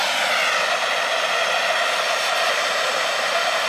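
Weed-burner torch held to cardboard to light it, its flame burning with a loud, steady rush.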